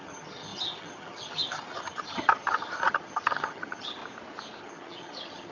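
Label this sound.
birds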